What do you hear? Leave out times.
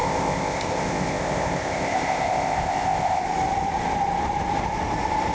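Sodi rental kart engine running hard, heard close from a camera mounted on the kart.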